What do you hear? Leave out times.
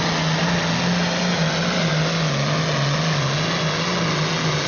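Modified pro field-class pulling tractor's engine running at full throttle during a pull, loud and steady with a slightly wavering pitch under a heavy hiss.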